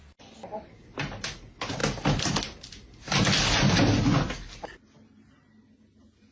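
A run of knocks and bangs, with the loudest clattering burst about three and a half seconds in, then it dies down.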